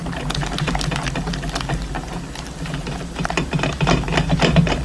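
Wire whisk beating eggs and sugar in a glass bowl, its wires clicking and rattling rapidly against the glass, several strokes a second, loudest about four and a half seconds in. The glass bowl sits in a steel bowl of warm water to dissolve the sugar.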